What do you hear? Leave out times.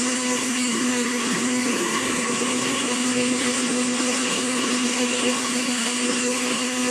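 Electric countertop blender beating liquid cake batter of eggs, sugar, milk and oil, its motor running at a steady high speed.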